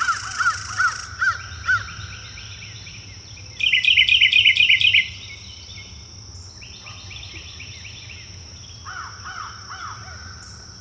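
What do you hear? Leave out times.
Rainforest ambience: a steady high insect buzz underneath.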